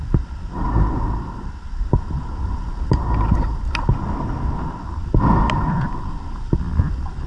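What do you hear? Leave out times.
Underwater sound of a scuba diver breathing.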